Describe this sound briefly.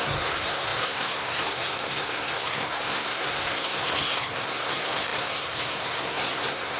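Diced potatoes frying in oil in a tagine.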